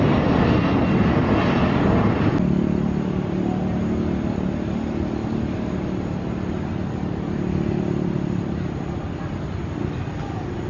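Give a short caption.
Bombardier CRJ1000 regional jet's twin rear-mounted turbofans at take-off power as it climbs out.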